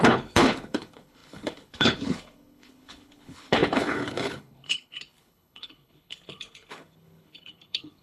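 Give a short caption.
Heavy steel parts knocking and clanking as a steel pipe is screwed into a pipe mount and an old brake rotor is fitted onto it. Irregular clinks.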